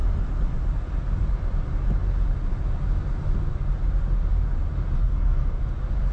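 Steady low rumble of road and tyre noise heard inside a moving car's cabin, driving on wet asphalt.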